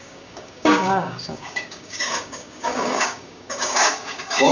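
A metal spoon scraping and clanking against aluminium and iron cooking pots: one sharp clank about a second in, then several scrapes and knocks.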